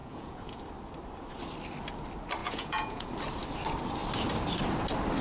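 Light scattered clicks and rustling as a strap of joined ties is handled and pulled around a telescope tube, over a steady outdoor background hiss that rises slightly.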